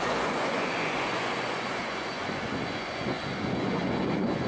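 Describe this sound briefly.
Boeing 767-300ER's twin jet engines running at taxi power.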